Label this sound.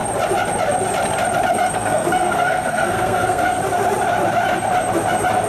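traffic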